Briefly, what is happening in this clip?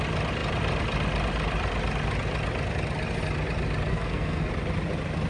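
Scania R tractor unit's diesel engine idling steadily, with a few brief knocks.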